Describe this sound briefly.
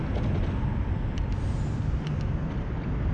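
Steady wind and road noise on a bicycle-mounted action camera while riding, heaviest in the low end, with traffic alongside.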